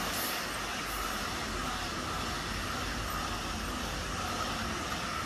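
Freight train's container wagons rolling past with steady wheel-on-rail noise, fading near the end as the last wagons go by.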